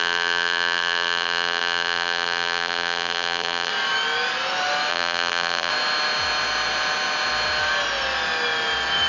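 A Prettycare W200 cordless stick vacuum's motor runs with a steady high whine. About four seconds in it climbs to a higher pitch, comes back down a few seconds later, and winds down as the vacuum is switched off near the end.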